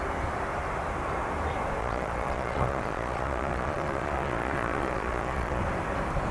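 Airbus A320 jet engines running at low power as the airliner taxis, a steady distant rushing hum with a low rumble that grows louder near the end.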